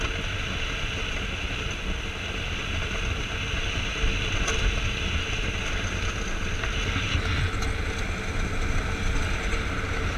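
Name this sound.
iceboard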